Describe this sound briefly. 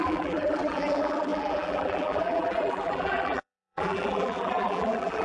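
Crowd of spectators and coaches shouting and talking over one another in a large hall, many voices overlapping at once.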